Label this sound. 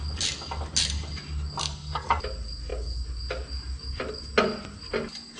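ratchet wrench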